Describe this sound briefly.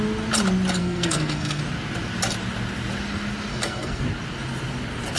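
A motor vehicle engine nearby.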